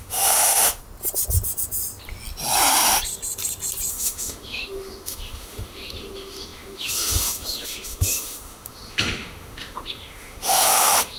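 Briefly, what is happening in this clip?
Black-and-white tomcat hissing.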